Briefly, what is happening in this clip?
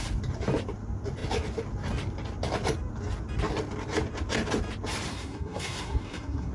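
Tissue wrapping paper rustling and a cardboard shoebox being handled and its lid closed.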